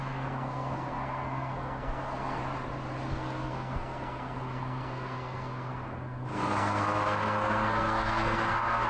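Mazda3 1.6 turbodiesel car running on the move: a steady low engine note over road noise. About six seconds in, the sound suddenly gets louder, with a broad rush and an engine note that climbs slowly as the revs rise.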